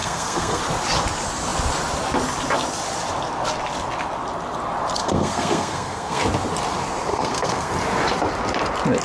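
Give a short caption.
Scattered clicks and knocks from handling the fittings of an RV's outdoor kitchen.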